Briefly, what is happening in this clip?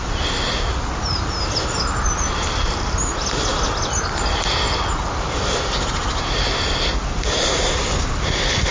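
English setter sniffing in short, repeated soft bursts while holding point on a hidden pheasant.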